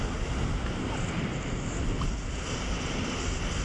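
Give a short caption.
Jet ski running steadily at speed: continuous loud engine and water-jet noise mixed with the rush of spray churning in its wake.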